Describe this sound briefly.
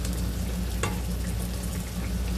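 Steady hiss of a lit gas stove burner heating a frying pan of oil, with a faint frying sizzle.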